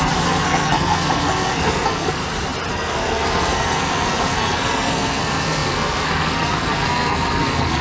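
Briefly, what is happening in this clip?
Heavy diesel engines of earthmoving machines running steadily under load, with a high whine that rises and falls over the engine note.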